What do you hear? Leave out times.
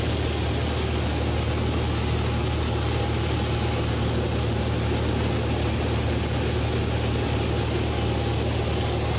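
Cabin noise of a 1957 Cessna 182 in flight: its Continental O-470 six-cylinder engine and propeller droning steadily at a constant power setting.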